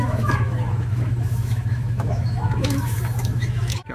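Steady low hum with faint, indistinct voices and small handling clicks in a room.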